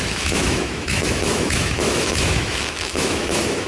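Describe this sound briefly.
A 66-shot 'Rooster Turns Colors' consumer firework cake firing, a rapid string of launch thumps and aerial breaks cracking overhead.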